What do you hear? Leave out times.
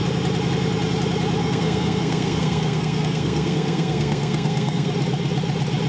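LS-swapped 1968 GMC pickup's V8 running steadily on its first fire-up after the rebuild, with no exhaust system fitted yet.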